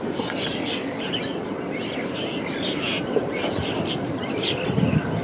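Birds chirping faintly with short, high calls over a low background hiss, with a few low rumbles near the end.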